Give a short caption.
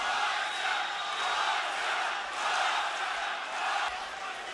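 Arena crowd noise from the boxing broadcast: a steady din of shouting voices.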